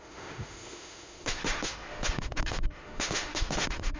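A belt of small firecrackers going off: after a soft hiss, a rapid, irregular string of sharp loud bangs starts about one and a half seconds in, about five a second, and is still going at the end.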